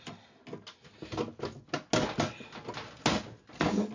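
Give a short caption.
Pry bar forced into the lid seam of a BillConch small biometric gun safe: a long run of metal clanks, knocks and scraping as the tool is levered and reset, with a few short pauses.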